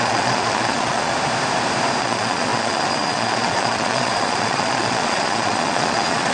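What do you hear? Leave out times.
Boeing 502 gas turbine on a jet go-kart running steadily through its new exhaust nozzle: a continuous rush of jet exhaust with a high whine held at one pitch, no throttle changes.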